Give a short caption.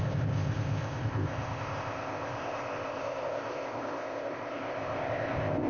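Mecalac wheeled excavator running a hydraulic Herder flail mower head on its boom, cutting grass on a ditch bank.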